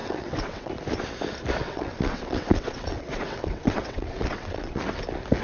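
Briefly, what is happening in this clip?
Hoofbeats of a horse loping on a soft dirt arena, an even run of muffled thuds.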